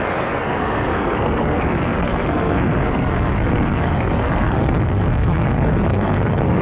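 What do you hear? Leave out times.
Jump plane's engine droning steadily in the cabin.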